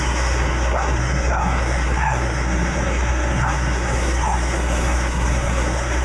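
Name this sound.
fire engine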